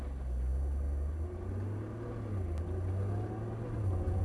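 Nissan GT-R's twin-turbo V6 pulling away from a standstill under throttle, heard from inside the cabin as a low rumble, with the engine note rising in pitch from about halfway through as the car gathers speed.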